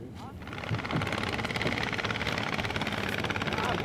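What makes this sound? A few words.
boat engine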